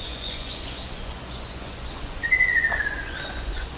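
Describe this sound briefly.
Ruddy kingfisher calling.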